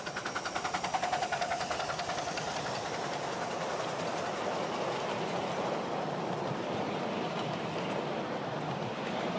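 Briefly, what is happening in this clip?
A miniature railway steam train approaching.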